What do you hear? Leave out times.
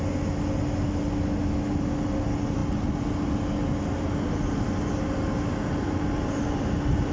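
Steady mechanical drone at one constant pitch over a low rumble, plausibly from the aircraft ground air-conditioning cart blowing air through its duct into the parked jet.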